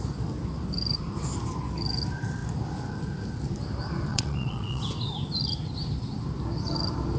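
Rural outdoor ambience: a steady low rumbling noise with a few short high chirps, a brief warbling trill about four and a half seconds in, and one sharp click just before it.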